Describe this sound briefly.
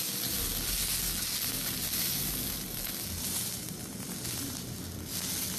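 Sausages sizzling on a hot ribbed grill pan.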